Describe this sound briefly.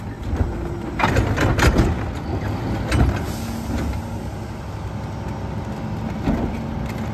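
McNeilus rear-loader garbage truck at work: the engine and hydraulics run with a steady low hum, under repeated bangs and clatter of recycling and plastic carts being dumped into the hopper and packed.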